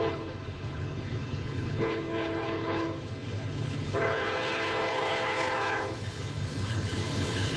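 Norfolk Southern diesel freight locomotive sounding its air horn three times: a short blast, a longer one, then a long one of about two seconds. Under the horn runs the steady low rumble of the approaching diesel engines.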